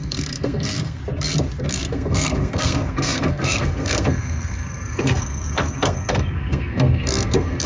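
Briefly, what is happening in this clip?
Hand socket ratchet clicking in bursts as bolts are run down, fastening a replacement window regulator into a Honda Element's steel door, with a few sharper knocks of the tool against the metal.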